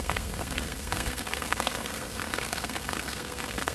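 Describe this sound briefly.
Light spring rain falling into a puddle and on wet gravel ground: a steady patter of separate drops ticking into the water.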